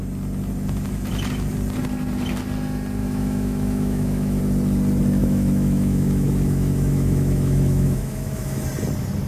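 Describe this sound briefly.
Scania OmniCity N230UD double-decker bus's diesel engine and drivetrain running under way, heard from the upper deck as a steady hum.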